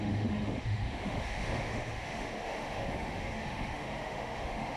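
Water rushing under an inflatable raft as it speeds down an enclosed water-slide tube, with wind buffeting the microphone: a loud, steady rush.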